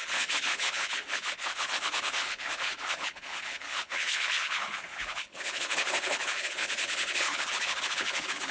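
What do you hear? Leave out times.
Hand-scrubbing a rough, gritty floor with soapy suds in fast circular strokes: a continuous rasping scrub, broken by a few short pauses.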